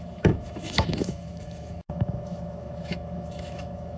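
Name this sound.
room hum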